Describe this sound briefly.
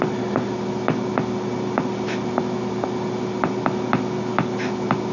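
Sharp, irregular clicks of handwriting on an iPad's glass touchscreen, about twenty scattered taps as an algebra expression is written out, over a faint steady hum.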